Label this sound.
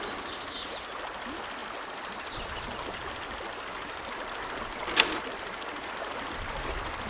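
river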